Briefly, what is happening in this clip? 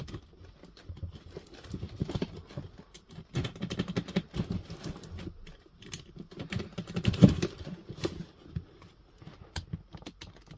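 Box cutter slicing through packing tape on a cardboard box, with scraping, tape tearing and the cardboard knocking and rustling in the hands.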